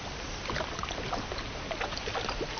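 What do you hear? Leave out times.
Small waves lapping and gurgling against a kayak hull, over a steady low rumble.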